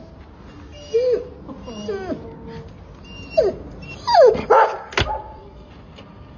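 Dog whining and whimpering in a run of short, wavering cries, the loudest rising to a high whine about four and a half seconds in: distress at the owner leaving the house. A single sharp click comes just after the loudest cry.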